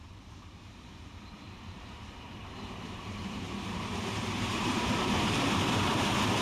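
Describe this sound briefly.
Freight train of grain hopper wagons approaching and passing.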